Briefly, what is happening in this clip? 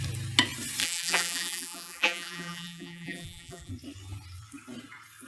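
Wooden spatula stirring and scraping tempoyak and blended chilli paste as it fries in oil in a white ceramic dish, with repeated sharp knocks of the spatula against the dish over a light sizzle.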